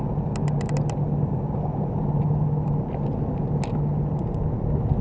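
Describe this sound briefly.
A levelwind trolling reel being cranked to bring in a hooked trout, its gears and clicker ticking, over the steady hum of the boat's motor.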